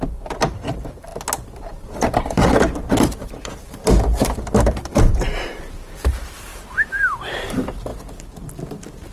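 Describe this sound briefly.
Hand-handling noises inside a car cabin: a run of clicks, knocks and a few heavier thumps as roof-console trim, a cable and the cargo-net fittings are worked by hand.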